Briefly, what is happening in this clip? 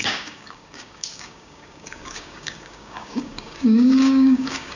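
Crunching and chewing of a forkful of fresh vegetable salad (cucumber, bell pepper, onion and lettuce), a string of short crisp crunches.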